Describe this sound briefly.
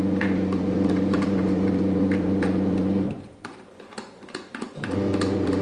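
A metal fork clinking and scraping against a glass mixing bowl as mashed banana is tipped in from a plastic bag.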